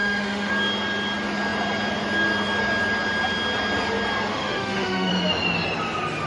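Steady machine hum with a constant high whine from electric motors. About four and a half seconds in, the whine slides down in pitch.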